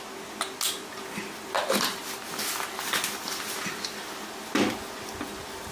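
A few short, sharp clicks and knocks, the loudest about four and a half seconds in, over a faint steady hum.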